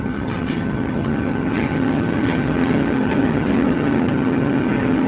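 A steady mechanical hum with a few low held tones, under faint rustling and light clicks of hands working at a sump pump's discharge pipe.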